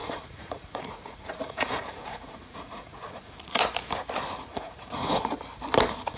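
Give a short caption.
A small cardboard box being opened by hand: fingernails pick and scrape at its sealed edge and flap, with short tearing sounds and scattered knocks of the box against a wooden table.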